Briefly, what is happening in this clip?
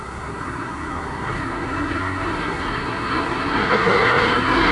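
Bajaj Pulsar 150's single-cylinder engine and wind rush heard from the moving motorcycle, growing steadily louder as the engine note rises and the bike picks up speed.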